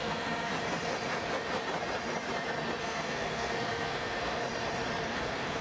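Freight train of covered hopper cars rolling past close by: a steady rumble of steel wheels on the rails, with a continuous high squeal and ringing from the wheels.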